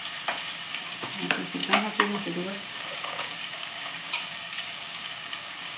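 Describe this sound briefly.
Chopped vegetables sizzling steadily as they fry in oil in a non-stick kadai, with a few light clicks.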